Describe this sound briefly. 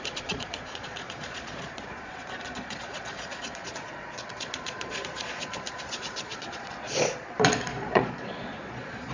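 Kinetic sand being rubbed and patted flat by hand on a plate.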